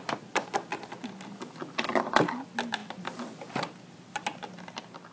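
Irregular light clicks and taps, handling noise from objects being moved about on a wooden tabletop, the sharpest about halfway through.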